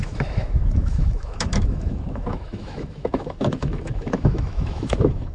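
Wind rumbling on the microphone aboard a small fishing boat, with scattered knocks and taps.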